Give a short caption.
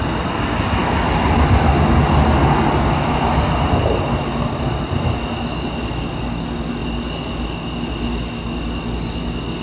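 Night insects, crickets, chirping in a steady, continuous chorus of high pulsing tones.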